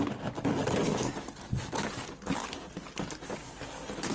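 Sticky parcel tape being pulled off a cardboard box and the cardboard handled as the box is opened, giving an irregular run of crackling, rustling and tearing.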